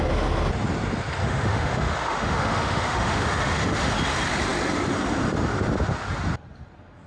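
Street traffic noise with a car driving past close by, its tyre and engine noise swelling in the middle. About six and a half seconds in it cuts off abruptly to a much quieter street hum.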